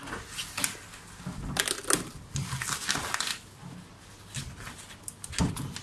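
Protective plastic film being peeled off a stainless steel sheet by gloved hands, crinkling in irregular bursts.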